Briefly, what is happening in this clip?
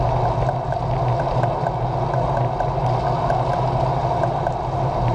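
Steady wind and road rumble picked up by a camera mounted on a road bike's handlebars while riding on a wet road, with scattered clicks from bumps.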